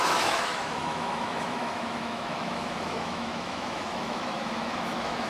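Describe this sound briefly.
Double-decker buses running in street traffic, engines humming steadily.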